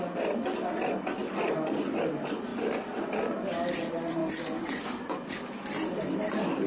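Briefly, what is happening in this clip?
Scissors cutting through cotton shirt fabric.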